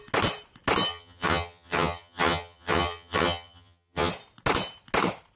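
HK VP9 9mm pistol firing a steady string of about a dozen shots, roughly two a second, with a slightly longer gap about three and a half seconds in.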